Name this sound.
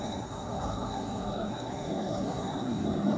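helicopter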